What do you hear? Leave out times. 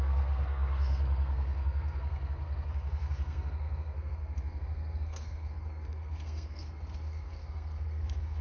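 A vehicle passing by.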